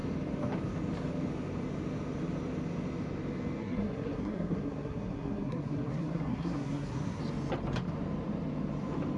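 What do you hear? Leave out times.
JCB backhoe loader's diesel engine running steadily, heard from inside the cab, while the backhoe digs. Scattered knocks and clanks come through over the engine.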